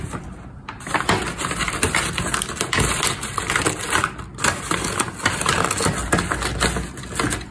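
Paper takeout bag crinkling and rustling as it is handled and set down on a doormat, a run of many quick, irregular crackles.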